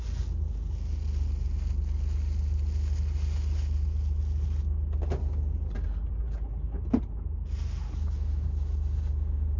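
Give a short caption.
Steady low drone of a heavy truck's engine and road noise heard from in the cab.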